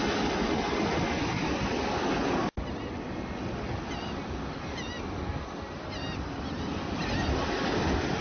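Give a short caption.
Small waves breaking and washing up a sandy beach.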